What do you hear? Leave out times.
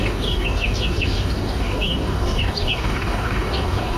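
Small birds singing and calling in a wetland chorus, a continuous mix of overlapping chirps and rattling trills, over a low steady background hum.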